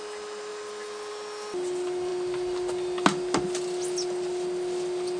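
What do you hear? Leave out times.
Steady electrical hum of a UV exposure unit.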